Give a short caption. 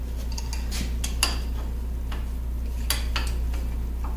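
Scattered light metallic clicks and taps as a wrench is handled and fitted onto a nut on a cast-iron lathe apron.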